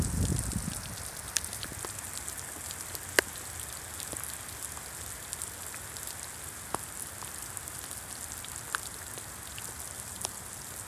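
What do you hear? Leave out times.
Heavy rain falling steadily as a hiss, with scattered sharp ticks of single drops.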